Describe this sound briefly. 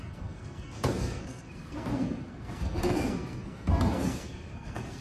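Padded boxing gloves landing punches during sparring: a handful of dull thuds spread unevenly.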